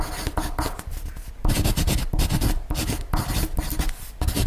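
A pen scratching across paper in quick handwriting strokes, with short pauses between strokes.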